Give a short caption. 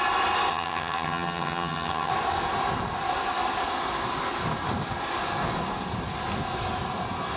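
1909 bi-cabine steam locomotive No. 31 standing in steam on a turntable: a steady hiss with faint ringing tones.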